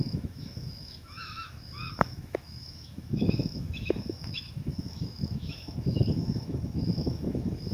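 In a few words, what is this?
insect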